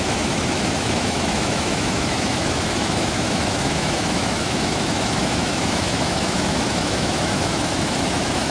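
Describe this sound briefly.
Waterfall and river rapids: a steady, unbroken rush of water pouring over rock ledges and churning through a gorge.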